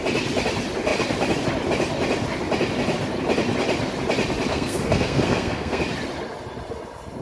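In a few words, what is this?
passing train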